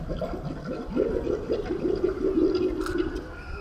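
Water gurgling and sloshing inside a terracotta pot held close to a microphone, irregular and thickening from about a second in, then fading just before the end.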